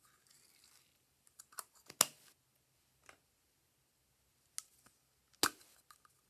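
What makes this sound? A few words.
slime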